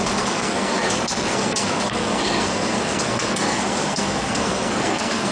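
A few faint, irregular light clicks and taps of small makeup containers and tools being handled, over a steady low hiss and hum.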